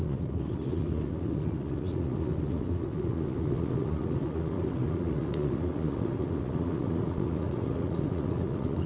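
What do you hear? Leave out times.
Steady engine and road noise inside a moving car's cabin, with muffled talk at times.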